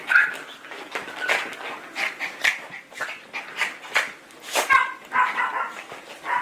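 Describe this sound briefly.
Two Yorkshire terrier puppies play-fighting: short high yips and little barks come in quick bunches.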